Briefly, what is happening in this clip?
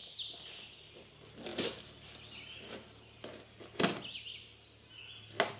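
A knife slitting the packing tape and cardboard of a taped shipping box, on and off throughout: scratchy tearing and scraping rasps with many sharp clicks and knocks.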